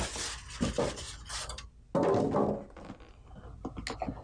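Styrofoam packing end caps scraping and rubbing against a printer's plastic body as they are pulled off and handled, with a louder scrape about two seconds in and a few light taps near the end.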